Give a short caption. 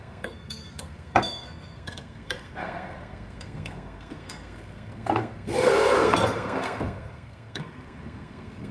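Scattered metallic clinks and taps of a wrench, nuts and a steel disc as a homemade steel jig is bolted to a wheel hub bearing for pressing the hub out.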